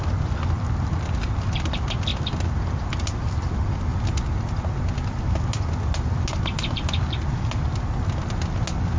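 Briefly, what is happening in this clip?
A small woven basket and dry plant fibre handled by hand.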